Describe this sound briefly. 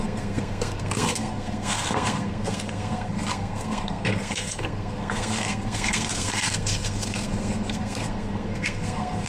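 Unboxing handling sounds: scissors cutting at a cardboard box, cardboard flaps and crumpled packing paper rustling, with scattered sharp clicks and knocks over a steady low background hum.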